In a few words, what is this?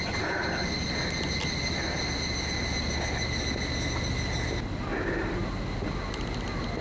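footsteps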